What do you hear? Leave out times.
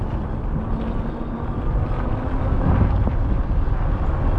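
A car driving, with a steady mix of engine and road noise.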